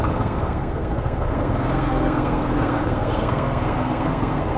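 Motorcycle engine running steadily at low speed in slow street traffic, heard from the rider's seat.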